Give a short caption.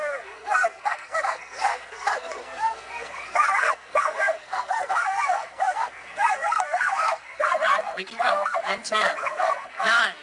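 A harnessed sled dog team barking, yipping and whining together in a dense, continuous chorus.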